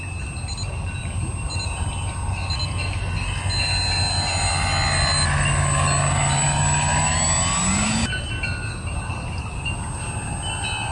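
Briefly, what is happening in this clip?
Electric motor and propeller of a Multiplex PC-6 Pilatus Porter RC model plane whining faintly in flight, the pitch sliding up and down as it passes.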